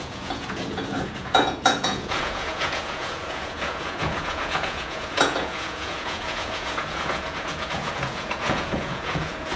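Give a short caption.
Scrubbing a bathtub and its brass fixtures with a scrub mitt, a rubbing swish broken by several sharp clinks and knocks of hard objects.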